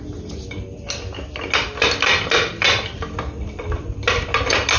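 A run of sharp, irregular metallic clinks and clanks, starting about two seconds in, from the steel pulling chain, hook and jack hardware as the jack is lowered and the chain goes slack.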